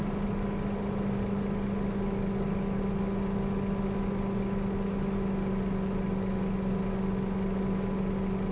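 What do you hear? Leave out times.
Scania K230UB bus's 9-litre five-cylinder diesel idling, heard from inside the passenger cabin as a steady low hum.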